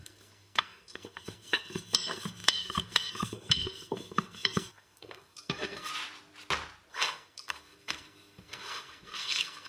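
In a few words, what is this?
rolling pin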